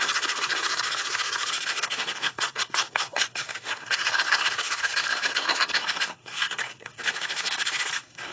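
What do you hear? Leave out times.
Hand sanding of a wooden miniature truck body: abrasive paper rubbed over the wood in quick back-and-forth strokes, scratchy and steady, with a few short pauses.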